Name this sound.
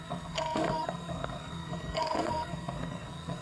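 3D printer extruder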